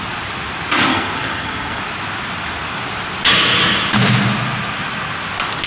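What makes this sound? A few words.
inline skates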